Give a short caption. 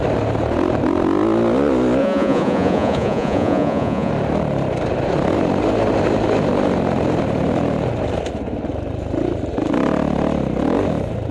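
On-board sound of a KTM 450 XC-F single-cylinder four-stroke dirt bike engine under hard riding, its pitch rising and falling as the throttle opens and closes.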